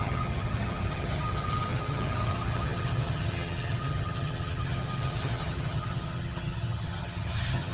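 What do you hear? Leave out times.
Union Pacific freight train rolling past at close range.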